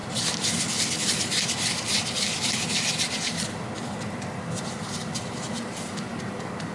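Floured hands rolling and pressing a soft ball of creamy corn croquette mixture, a soft rubbing crackle of flour and mixture against skin. It is densest for about three seconds, starting just under half a second in, then thins to faint scattered crackles.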